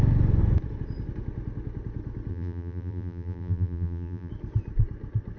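Motorcycle engine running. About half a second in it drops sharply to a quieter, uneven low putter, with a few stronger pulses near the end.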